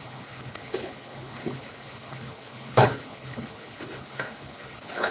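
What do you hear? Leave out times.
Onion–tomato masala sizzling in a stainless steel stockpot.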